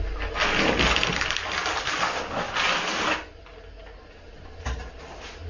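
Plastic wrapping rustling and crinkling as a plastic-wrapped radio antenna is slid out of a cardboard tube. It lasts about three seconds, then goes quieter, with one light knock about five seconds in.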